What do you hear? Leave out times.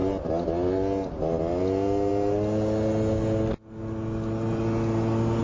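Motorcycle engine pulling away from a stop and accelerating through the gears, its pitch climbing in several steps that drop back at each shift.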